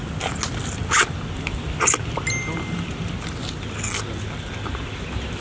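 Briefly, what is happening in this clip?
A person eating cooked snake, biting and sucking the meat off the skin: about six short, sharp mouth smacks and slurps at irregular intervals.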